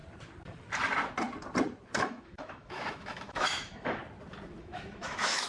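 Irregular metal clanks, knocks and short scrapes of a manual rail tile cutter being handled on a large ceramic tile: the guide rail and cutting head set down and positioned, with a longer scrape near the end.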